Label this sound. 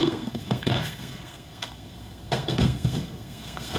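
kitchen items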